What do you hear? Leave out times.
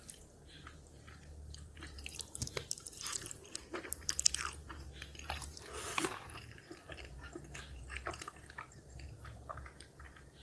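Close-miked chewing of a mouthful of instant noodles and sausage, wet and irregular, with occasional light clicks of chopsticks and a serving ladle against a glass dish.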